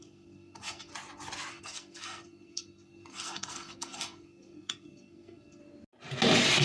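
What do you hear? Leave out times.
Soft swishing strokes of a silicone pastry brush on rolled lavash on a baking tray, over a low steady hum.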